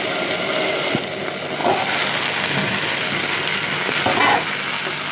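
Ivy gourd, tomato and green chillies frying in an aluminium kadai with a steady sizzle, with a small knock about two seconds in and a louder, sharp knock near the end as the pan is uncovered and handled.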